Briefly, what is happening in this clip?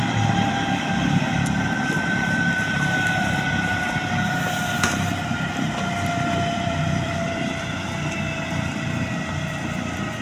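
Helicopter turbine whine and rotor noise, slowly falling in pitch and fading as the helicopter moves away.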